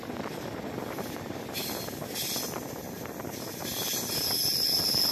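Passenger train coaches rolling round a curve, heard from aboard: a steady rumble of wheels on the rails. A brief high squeal comes about one and a half seconds in, and a steady high-pitched wheel squeal sets in about three and a half seconds in as the wheel flanges rub on the curve.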